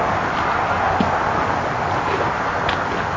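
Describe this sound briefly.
Steady outdoor background noise: an even rush.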